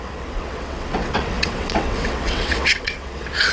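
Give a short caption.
Smith & Wesson M&P out-the-front (OTF) spring-assisted knives, freshly oiled, firing their blades out and snapping them back.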